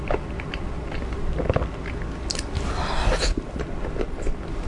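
Mouth sounds of a person biting and chewing a soft chocolate-coated, cream-filled dessert: wet clicks and smacks, with a louder, noisier stretch about three seconds in.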